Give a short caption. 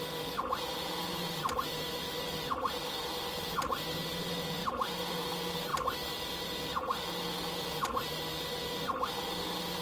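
Stepper motors of a DIY CO2 laser cutter driving the laser head back and forth along its gantry rails in a fast raster scan at feed rate 19000: a steady whine, with a pair of short clicks repeating at an even beat.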